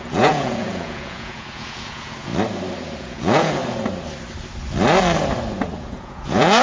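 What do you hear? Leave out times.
1980 Honda CB750C's air-cooled DOHC inline-four through a Carpy's 4-into-1 exhaust: about half a dozen sharp throttle blips.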